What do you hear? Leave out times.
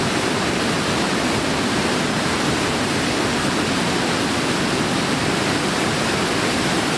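Water rushing over a mill weir and down a rocky waterfall: a loud, steady rush of falling water.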